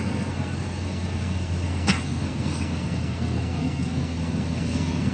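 Steady engine and road noise heard from inside a moving car's cabin, a low even hum. A single short click about two seconds in.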